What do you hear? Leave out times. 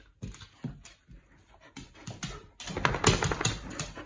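Two dogs play-fighting, making dog vocal noises amid quick scuffles.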